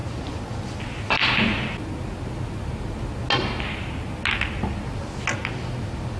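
A snooker shot: the cue tip strikes the cue ball, then about two seconds later come three sharp clicks a second or so apart as the ball hits a cushion and then the reds, and the reds knock together.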